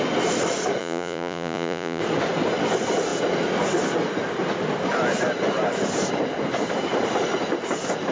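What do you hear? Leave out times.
NJ Transit ALP-46A electric locomotive passing close, its drive giving off a whine of several steady tones over the rumble.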